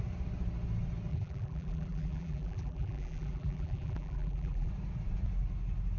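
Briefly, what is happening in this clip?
Vehicle engine and road noise heard from inside the cabin while driving, a steady low rumble.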